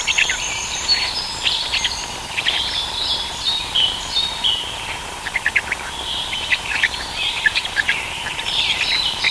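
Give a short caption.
Songbirds singing in the forest canopy, many short trills and phrases from several birds overlapping without a break. A faint steady tone runs underneath.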